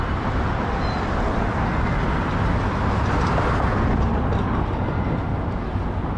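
City street traffic, a motor vehicle passing close by and loudest about four seconds in.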